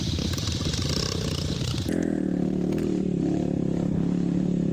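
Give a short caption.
Viar Cross X 200 trail motorcycle's single-cylinder engine heard from the rider's seat while riding a dirt track, its pitch rising and falling over and over as the throttle is opened and eased.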